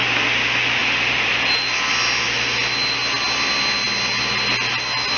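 Table saw running. About two seconds in, its blade starts ripping a narrow strip off a board, and a steady high whine joins the motor's hum and rush for the rest of the cut.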